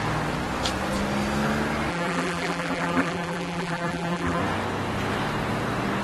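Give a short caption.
Steady traffic and engine hum from a gas station forecourt, heard from inside a parked car.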